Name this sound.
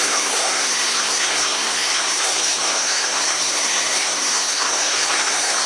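insects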